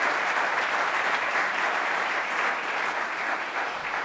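Audience applauding steadily to welcome a speaker to the front.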